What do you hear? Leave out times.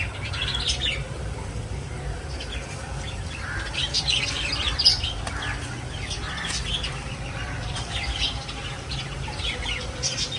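Birds chirping, with many short chirps scattered throughout.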